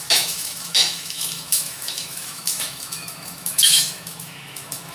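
Flat metal spatula scraping and clacking on a tawa as peanuts are stirred in a little oil, the nuts rattling across the pan. There are a handful of separate strokes about a second apart, the loudest near four seconds in, after which the stirring stops.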